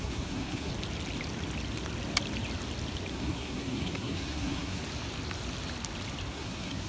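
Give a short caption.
Steady patter of rain.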